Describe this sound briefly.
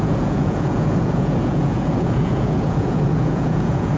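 Steady cabin drone of an Airbus A330-200 in flight: engine and airflow noise heard from inside the passenger cabin, an even rushing sound with a low hum underneath.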